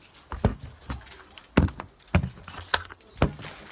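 About seven dull thumps, unevenly spaced.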